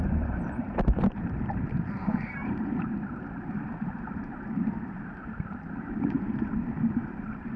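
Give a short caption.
Underwater recording: a steady, muffled rush and gurgle of water around the camera housing that swells and fades, with scattered sharp clicks.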